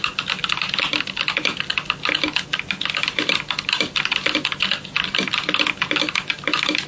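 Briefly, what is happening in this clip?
Typing on a FiiO KB3 mechanical keyboard with Gateron G Pro 3.0 Yellow linear switches: a fast, steady stream of keystrokes.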